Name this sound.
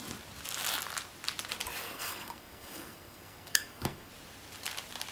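plastic wrapping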